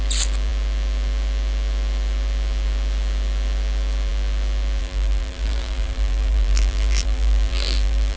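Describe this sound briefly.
Steady low electrical mains hum in the recording.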